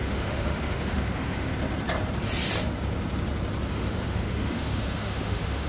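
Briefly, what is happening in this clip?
Diesel truck engine idling with a steady low rumble.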